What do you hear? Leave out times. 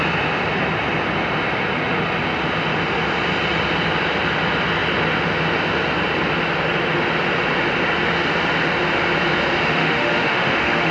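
Airbus A320 jet engines running at low taxi power as the airliner rolls slowly by.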